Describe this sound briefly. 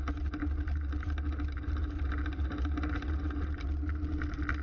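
Mountain bike riding fast down a dirt trail, heard through a chest-mounted GoPro Hero 3: a steady, loud wind buffeting and rumble on the microphone, with frequent small knocks and rattles from the bike over the bumps.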